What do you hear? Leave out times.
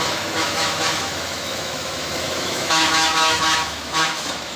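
Excavator loading soil and broken concrete into a dump truck: the engine and hydraulics work steadily, and rubble clatters down into the steel truck bed several times.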